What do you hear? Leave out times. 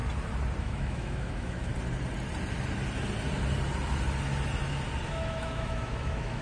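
Car engine idling, a steady low running sound.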